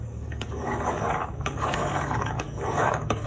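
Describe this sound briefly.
Almonds and walnut pieces rattling and scraping in a nonstick frying pan as they are stirred with a wooden spatula while toasting: a busy run of irregular clicks and scrapes.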